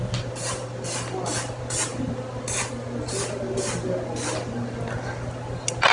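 About eight short hissing squirts of a spray, roughly half a second apart. Near the end comes a brief, louder clatter.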